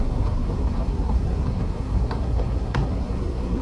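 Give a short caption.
Typing on a computer keyboard: irregular key clicks.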